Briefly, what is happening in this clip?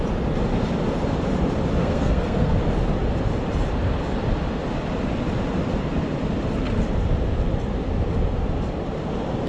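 Wind buffeting the microphone at the beach, with surf behind it: a steady, deep rush with no break.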